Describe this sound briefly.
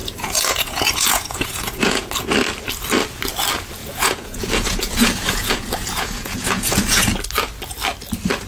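Close-miked crunching bites and chewing of crisp fried plantain chips, a dense run of short crackles.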